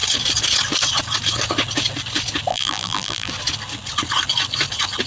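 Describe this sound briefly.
Soft white frost ice being chewed, a dense, unbroken crackling crunch, with a metal spoon scooping through the ice.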